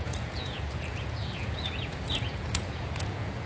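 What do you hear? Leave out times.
Small birds feeding.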